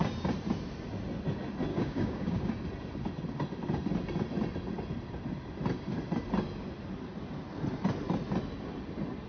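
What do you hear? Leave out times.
Freight train of hopper cars rolling past at a grade crossing: steel wheels clacking over rail joints and the crossing above a steady rumble of the cars.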